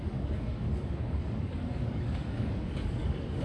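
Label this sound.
subway train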